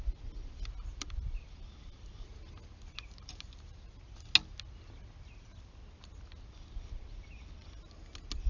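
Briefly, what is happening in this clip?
Wind rumbling on the microphone.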